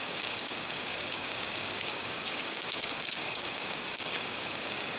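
Light plastic clicks and rubbing as the jointed feet of a Bakugan toy figure are turned outward by hand; the clicks are scattered and come thickest about two and a half seconds in.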